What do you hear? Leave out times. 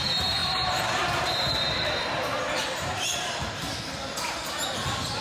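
Volleyball play in a large gym hall: the ball being struck and bouncing, sneakers squeaking briefly again and again on the hardwood court, and players calling out, all echoing in the hall.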